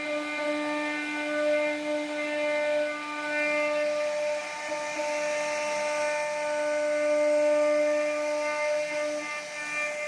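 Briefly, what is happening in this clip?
CNC router spindle whining at a steady pitch as its bit carves a wooden door panel. The cutting noise swells and eases as the bit moves through the wood.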